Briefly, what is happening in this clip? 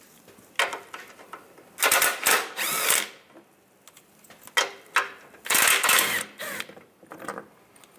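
Cordless ratchet with a 15 mm socket running in several short bursts.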